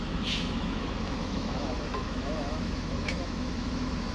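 Steady low machine hum with faint distant voices, a brief hiss about half a second in and a sharp click about three seconds in.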